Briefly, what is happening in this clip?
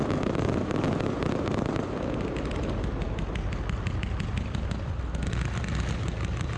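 Fireworks display: a dense, continuous run of bangs and crackles from shells and ground fountains.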